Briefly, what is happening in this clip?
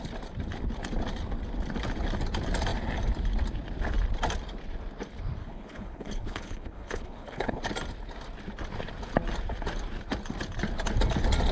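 Mountain bike ridden down a rough woodland trail: a steady clatter of tyres over stones and roots, with the bike rattling.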